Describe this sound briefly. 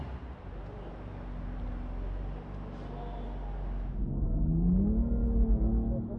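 BMW M2's engine accelerating hard from a standing start, heard inside the cabin with road noise.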